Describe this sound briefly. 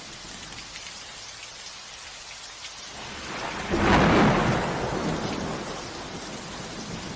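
Steady rain under a thunderstorm, with four claps of thunder.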